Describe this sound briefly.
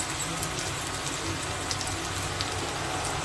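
Masala-coated raw banana slices shallow-frying in oil on a dosa tawa: a steady sizzle with frequent small crackles and pops.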